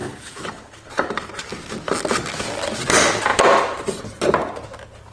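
Hard plastic side cover of a Minn Kota PowerDrive trolling motor mount being fitted back on by hand: scattered clicks and knocks of plastic, with a rubbing scrape about two and a half seconds in and a sharp click just after it.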